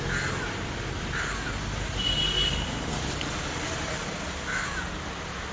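Three short bird calls, two near the start and one later, over a steady low background rumble.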